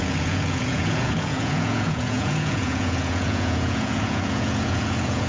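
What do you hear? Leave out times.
Monster truck engine idling steadily, heard from inside the truck's open cab.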